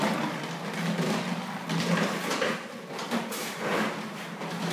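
Plastic wheels of a toddler's ride-on toy motorbike rolling and scraping over a hard floor, a rough rattle coming in uneven surges as the child pushes along.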